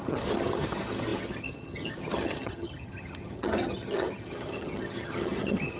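A few scattered light knocks and clinks, about five in all, as metal and glass coffee and cooking utensils are handled and set down on a carpet.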